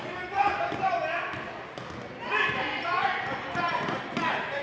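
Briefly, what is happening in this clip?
Basketball dribbled on a hardwood gym floor, the bounces echoing in a large hall, with voices shouting in bursts over the play.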